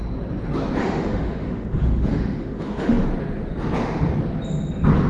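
Squash ball being struck and hitting the court walls in a rally: a sharp smack about once a second, echoing around the court, with a few brief high squeaks.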